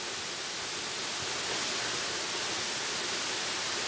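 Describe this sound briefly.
Waterfall: a steady, even rush of falling water with no rise or fall.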